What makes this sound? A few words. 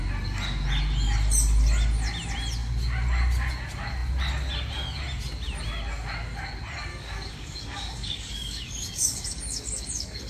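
bird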